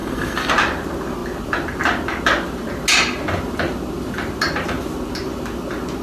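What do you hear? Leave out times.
Irregular small plastic clicks and taps as a Mafex Boba Fett action figure's parts are handled and fitted, with a few sharper snaps among them, over a faint steady room hum.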